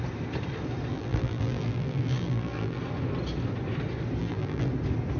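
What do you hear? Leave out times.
Small zoo-ride train rolling along its track, heard from an open car right behind the locomotive. A steady low rumble of wheels and running gear goes on throughout, with a few scattered clicks.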